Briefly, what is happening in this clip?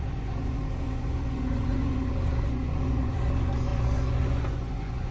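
JCB 3DX backhoe loader's diesel engine running steadily under load while the backhoe arm digs.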